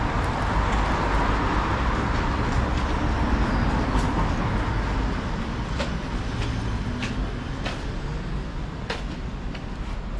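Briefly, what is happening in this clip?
City road traffic running steadily with a low rumble.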